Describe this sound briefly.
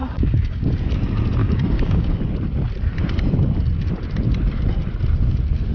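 Wind buffeting the camera microphone and mountain-bike tyres rolling over a dirt singletrack, a steady rumbling noise.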